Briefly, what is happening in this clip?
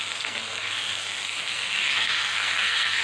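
Lamb shoulder pieces sizzling in hot oil in a grill pan.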